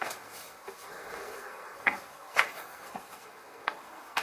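Footsteps on stone walking back down: a handful of sharp, irregularly spaced steps and scuffs.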